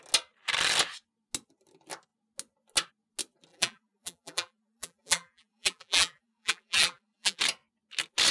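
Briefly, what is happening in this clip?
Small magnetic balls clicking and snapping against each other as layers of them are pressed, shifted and split apart.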